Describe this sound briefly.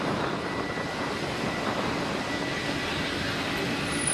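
An ATR 72-600 turboprop's engines and propellers droning steadily as it climbs away after takeoff.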